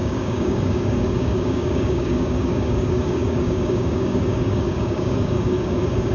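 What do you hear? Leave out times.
Evcon/Coleman 80% low-NOx gas furnace running with its cabinet open: a loud, steady, deep rumble that holds even throughout.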